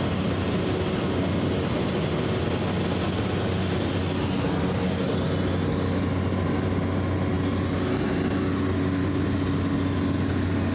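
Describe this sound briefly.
Propeller engines of a small turboprop plane running at takeoff and climb power, heard from inside the cabin. A steady, loud drone with a deep hum and several steady tones above it.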